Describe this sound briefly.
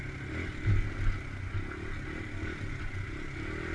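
Dirt bike engine running as it is ridden, its pitch rising and falling with the throttle, with occasional knocks as the bike goes over bumps.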